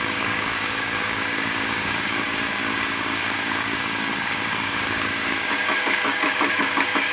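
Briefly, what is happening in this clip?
Milling machine running with a fly cutter facing a rusty steel block.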